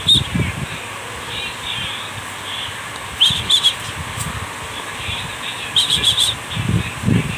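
Short high-pitched chirps in quick clusters of two to four, heard three times, over scattered low soft thuds.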